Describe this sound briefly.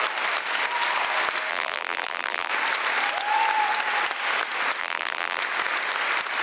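A large audience applauding steadily, dense continuous clapping with a couple of brief voices calling out over it.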